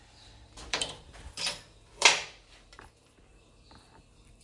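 Handling noise of a stainless steel faucet and its braided supply hoses as the hoses are fed through the faucet body: a few brief scrapes and knocks, the loudest about two seconds in, over a faint low hum.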